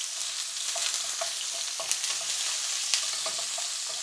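Chopped onion and garlic sizzling in hot oil in a wok, stirred with a wooden spatula that makes small scraping taps against the pan.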